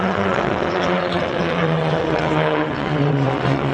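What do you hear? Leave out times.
Four Pilatus PC-9 turboprop trainers flying past in close formation, their propeller drone falling steadily in pitch as they pass overhead.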